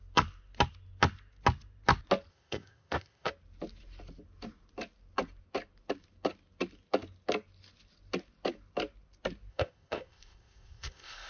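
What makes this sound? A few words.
hatchet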